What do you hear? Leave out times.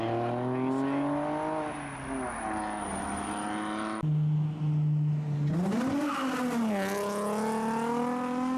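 Several performance cars accelerating hard away one after another: engine pitch climbs through each gear and drops back at each upshift.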